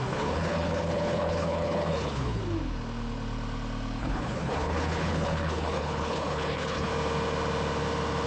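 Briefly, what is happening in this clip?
New Holland L228 skid steer's diesel engine running steadily at speed.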